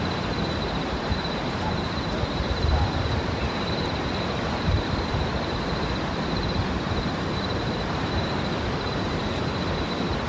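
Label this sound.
insects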